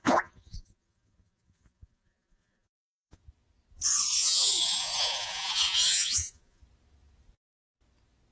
Sound effects > Objects / House appliances
syringe sucking water sound
sound of syringe filled with water sucking up and squirting sound. has this distinct slurping sound heard when characters morph.
ectoplasm, medical, slurp, squirt, suck, water, wet